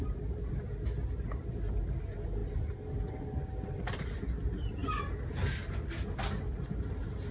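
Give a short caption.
Steady low rumble of a moving passenger vehicle heard from inside.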